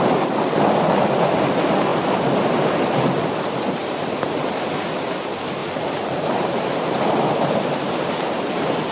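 Steady rushing wind on an old film soundtrack, swelling and easing gently.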